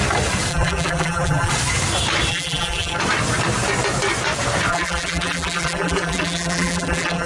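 Eggs sizzling in a hot wok over a gas burner, then a metal spatula scraping and clattering against the wok in quick repeated strokes from about three seconds in as the eggs are stirred.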